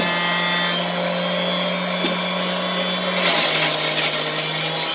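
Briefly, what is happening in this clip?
Electric centrifugal juicer running as grapes are pushed into its feed chute and shredded. The motor's pitch steps down and back up several times as it is loaded, with several bursts of harsher grinding.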